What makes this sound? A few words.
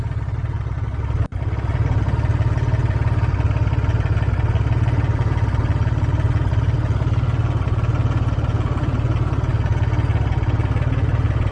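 engine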